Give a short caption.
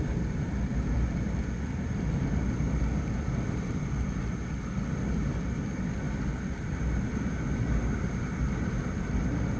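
Steady low rumble of wind buffeting the microphone, with faint steady high-pitched tones above it.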